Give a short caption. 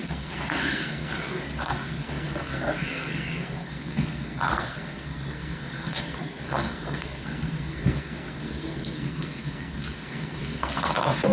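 A toddler eating at a table: soft, scattered mouth and chewing noises over a low steady room hum.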